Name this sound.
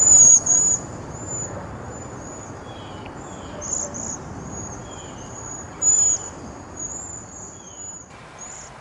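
birds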